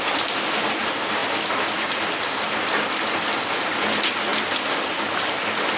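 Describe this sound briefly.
Heavy rain falling steadily: an even hiss with scattered drop ticks.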